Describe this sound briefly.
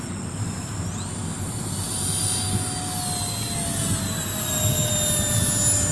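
Twin 70 mm electric ducted fans of a radio-controlled model airliner whining as it comes in to land, the whine dropping, rising and dropping again in pitch with the throttle.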